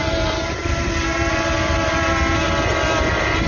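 DJI Mini 2 quadcopter hovering close by, its propellers giving a steady whirring hum of several tones that waver slightly. Low wind rumble on the microphone runs underneath.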